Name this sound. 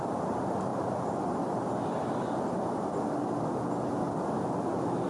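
background rumble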